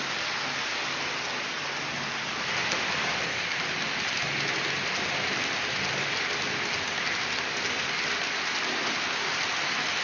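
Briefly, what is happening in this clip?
H0-scale model freight train of tank wagons running along the track.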